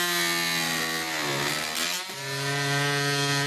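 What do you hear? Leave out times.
Einhell 10.8-volt cordless Multimax oscillating multi-tool running with a plunge-cut blade through plasterboard, its pitch dipping again and again as the blade bites.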